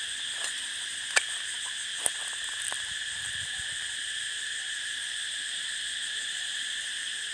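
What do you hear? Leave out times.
Cicadas buzzing in one steady, unbroken drone.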